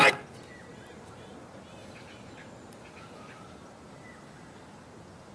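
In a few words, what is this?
exhale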